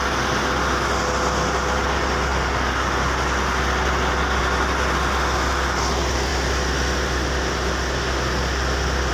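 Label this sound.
fire engine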